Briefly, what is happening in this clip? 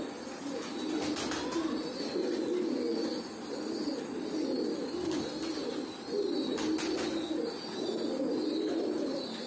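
A flock of domestic pigeons cooing continuously, many low overlapping coos, with a few sharp clicks here and there.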